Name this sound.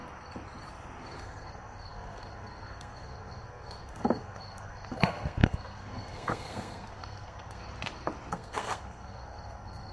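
electrical connector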